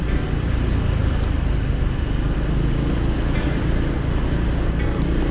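Honda Forza 300 scooter's single-cylinder engine running steadily at low speed, with road and traffic noise around it.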